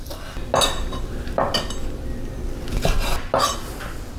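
Chef's knife cutting andouille sausage on a wooden butcher-block board, the blade knocking on the wood several times at irregular intervals.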